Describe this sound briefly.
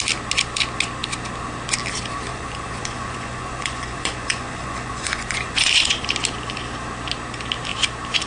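Plastic parts of a suction-cup camera mount clicking and knocking as they are handled and fitted together, with scattered sharp clicks, a few quick runs of clicks and a short scraping rustle late on. A faint steady hum sits underneath.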